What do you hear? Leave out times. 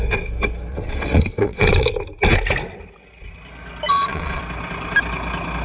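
A crab pot carrying a camera knocks against the boat's side several times and goes into the sea.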